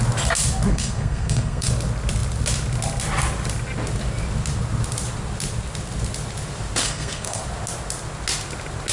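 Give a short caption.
Wood fire burning in an open wood stove, crackling with irregular sharp pops.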